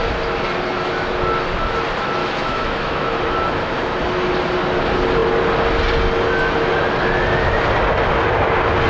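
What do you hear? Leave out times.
Twin jet engines of an All Nippon Airways Boeing 767-300ER rolling down the runway.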